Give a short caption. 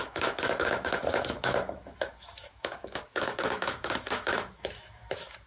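A spoon stirring sticky slime in a plastic bowl.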